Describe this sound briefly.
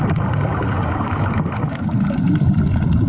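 Muffled underwater rumble and bubbling from a scuba dive, with a steady motor-like hum underneath.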